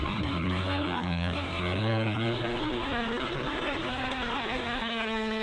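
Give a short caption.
Super Sportster RC model plane's motor and propeller, heard loud and close from a camera on board the plane with wind rush over it. The pitch dips.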